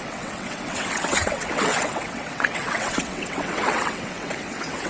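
Shallow river water running over rocks, with a run of irregular splashes from about one to four seconds in.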